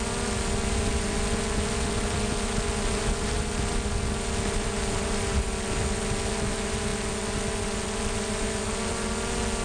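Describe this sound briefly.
DJI Mavic quadcopter's motors and propellers whining steadily in flight, a stack of tones that shift a little in pitch now and then, over a low noisy rumble.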